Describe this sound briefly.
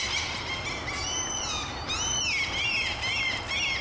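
A bird calling.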